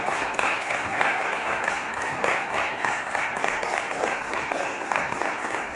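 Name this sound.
applause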